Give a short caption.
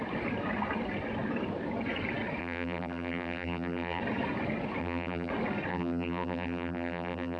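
Steady running noise of a train in motion.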